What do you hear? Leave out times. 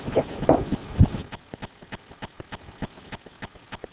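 A pen tapping and scratching on a writing surface in irregular taps while handwriting.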